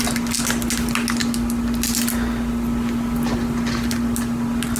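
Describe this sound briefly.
Handling and eating a chocolate-covered wafer: a plastic candy wrapper crinkling and tearing, and the crisp wafer crunching as it is bitten and chewed.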